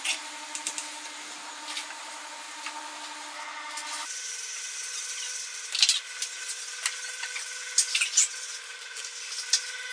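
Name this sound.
drill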